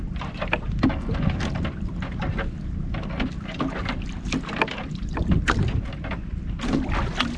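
Water slapping and lapping against the hull of a small wooden outrigger boat adrift, with irregular sharp slaps and knocks over a steady low wind rumble on the microphone.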